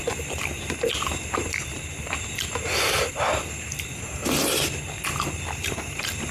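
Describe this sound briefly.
Close-miked eating by hand: wet mouth smacks and chewing of mutton curry and rice.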